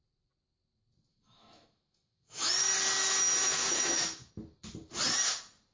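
Milwaukee cordless drill/driver driving a cabinet screw into a wall stud: the motor whines up to speed and runs for nearly two seconds, gives a couple of short clicks, then one more brief burst.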